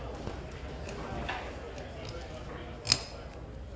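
A bayonet being drawn and fitted onto the muzzle of a Pattern 14 rifle. There are a few faint metal ticks and scrapes, then one sharper click about three seconds in.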